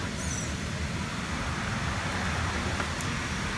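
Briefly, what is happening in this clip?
A steady low rumble, with a few faint short high chirps.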